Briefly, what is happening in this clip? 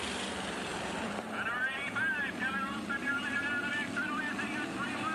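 Dirt-track modified race cars running in a pack, their V8 engines rising and falling in pitch as they pass.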